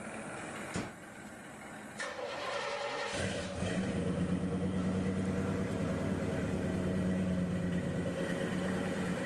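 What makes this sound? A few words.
truck engine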